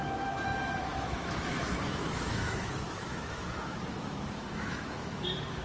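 Steady rumble of distant road traffic and urban background noise, with a held tone fading out in the first second or so and a short high chirp about five and a half seconds in.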